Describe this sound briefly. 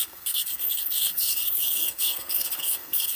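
Ultrasonic dental scaler working along a small dog's teeth: a high, crackly hiss with rapid clicking as the tip chips off tartar.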